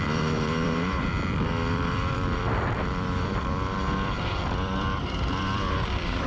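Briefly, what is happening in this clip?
Yamaha PW50 mini dirt bikes' small two-stroke engines revving, the pitch climbing and dropping again and again as the throttle opens and closes.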